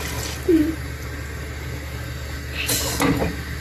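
Boiled white beans tipped into a pot of cooked wheat and liquid, a quiet wet slide with a brief noise about three seconds in, over a low steady hum.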